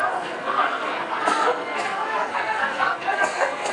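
Spectators talking close by, several voices overlapping in steady chatter.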